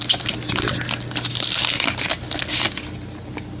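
A stack of glossy Panini Prizm trading cards handled in the hands, cards sliding and flicking against each other in quick crisp rustles and clicks, thinning out in the last second.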